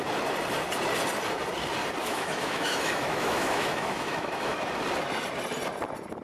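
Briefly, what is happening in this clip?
Freight wagons rolling directly over the track at very close range, steel wheels on the rails making a loud, continuous rumble with repeated clicks.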